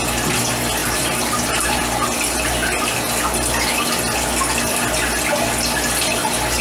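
Aquarium water trickling and splashing steadily, as from a filter return, with a low steady hum underneath.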